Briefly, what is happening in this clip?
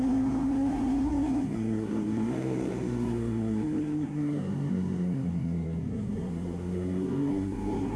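Suzuki SV650X's 645 cc V-twin running loud through a Leo Vince slip-on exhaust with the baffle left out, the note rising and falling in pitch as the bike accelerates and rolls off through the bends. The note breaks off sharply and jumps in pitch several times.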